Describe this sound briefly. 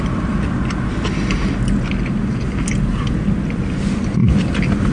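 A man chewing a mouthful of vegan cheeseburger with small wet mouth clicks and smacks.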